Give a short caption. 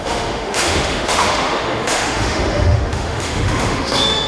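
Badminton play.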